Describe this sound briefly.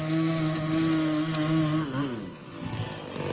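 Motorized lawn edger running while its blade cuts the grass edge along a concrete driveway.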